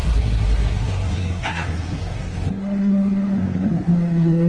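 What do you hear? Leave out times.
Porsche 911 convertible's flat-six engine pulling past at low speed, its rumble building.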